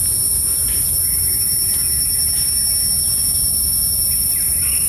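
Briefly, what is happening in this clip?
A chorus of insects in the trees.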